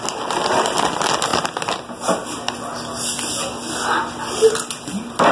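Rustling and handling noises, then one sharp knock about five seconds in as a drink bottle is put down on its side on a wooden table.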